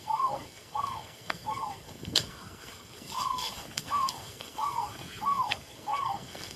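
A bird calling over and over: about ten short notes that rise and fall, roughly one every two-thirds of a second, with a pause near the middle. A sharp click about two seconds in.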